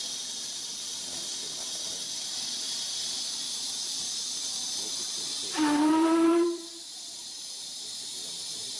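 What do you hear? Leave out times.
Steam locomotive letting off a steady hiss of steam.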